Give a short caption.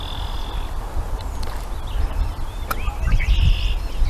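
Handling noise from unhooking a just-caught largemouth bass.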